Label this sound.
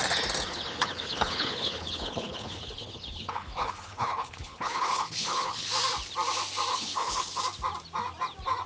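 chicken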